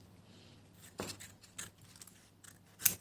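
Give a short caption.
Small craft scissors cutting through a paper print.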